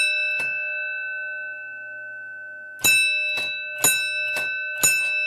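Edwards single-stroke fire alarm bell, its gong struck once per signal. There is one stroke near the start, then after a pause of about three seconds three more strokes about a second apart. Each strike rings on and slowly dies away, with a fainter knock about half a second after each stroke.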